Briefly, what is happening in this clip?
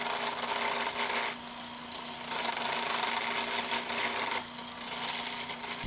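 Wood lathe running with a steady motor hum while a hand-held turning tool cuts the spinning wooden handle blank, roughing it round.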